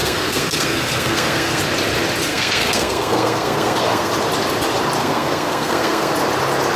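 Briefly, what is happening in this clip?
Heavy rain falling steadily, with water running and dripping, as floodwater rises into a room.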